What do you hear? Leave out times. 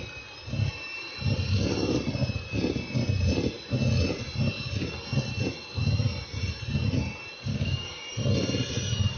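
Electric hand mixer running at speed with a steady high motor whine, its beaters churning through softened butter and brown sugar in a plastic bowl to cream them.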